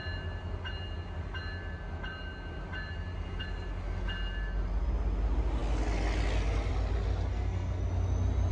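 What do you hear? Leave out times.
MBTA F40PH-3C diesel locomotive passing close beneath with its engine drone.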